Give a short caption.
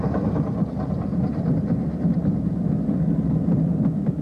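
Steam locomotives running with passenger trains: a continuous rush of exhaust and rolling wheel noise.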